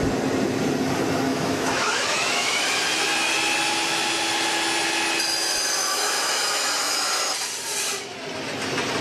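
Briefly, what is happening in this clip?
Power tools cutting square steel tubing. An abrasive chop saw's motor spins up with a rising whine and runs through the cut. Later an angle grinder with a cut-off wheel spins up higher and runs through the tube.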